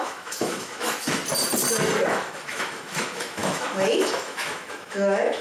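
A husky-type dog whining in short pitched cries, twice in the second half. Earlier there is a cluster of knocks and scuffs from paws and cardboard boxes as it climbs up onto them.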